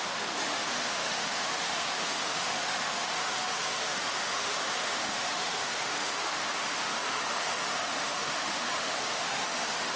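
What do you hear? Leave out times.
Tractor engine running under load while its rear drive harrow churns a flooded rice paddy, a steady rush of splashing water and mud over the engine's hum.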